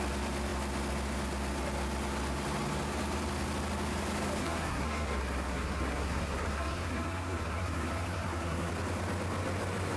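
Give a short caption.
Steady low drone of a vessel's engines under way at sea, its low hums shifting slightly in pitch a few times.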